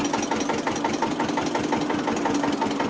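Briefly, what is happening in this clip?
Small engine of a mini tractor running steadily with a rapid, even chugging. Its speed rises and falls slightly as it drives.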